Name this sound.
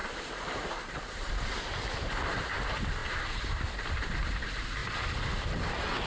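skis on snow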